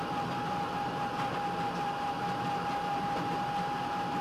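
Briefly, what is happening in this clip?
Rail vehicle running along the track: steady engine and wheel-on-rail running noise with a constant whine throughout.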